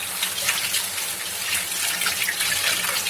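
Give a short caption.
Kitchen tap running into a stainless steel sink while long vegetable stems are rinsed by hand under the stream, water splashing off the stems and the steel.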